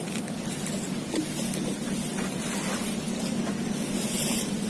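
Pitu-pitu, a Bugis rattan-and-bamboo kite hummer, droning steadily on a flying kite over a hiss of wind. A single sharp click about a second in.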